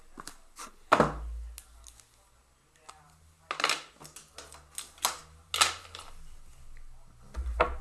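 Shrink-wrapped Upper Deck The Cup hockey card boxes handled on a counter: one solid thump about a second in as a box is set down, then a few short sharp rustles and taps as the plastic-wrapped boxes are moved.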